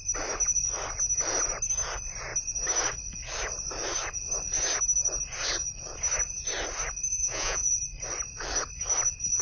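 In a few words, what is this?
owl chick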